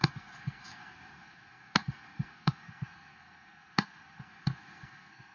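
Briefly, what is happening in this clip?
Computer mouse clicking: a dozen or so sharp, single clicks at irregular intervals over faint room noise.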